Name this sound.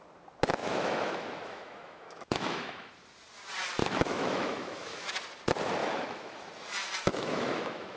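firework cake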